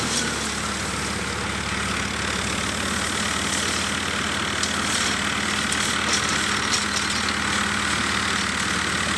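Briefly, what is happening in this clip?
Tractor engine running steadily while pulling a hay rake.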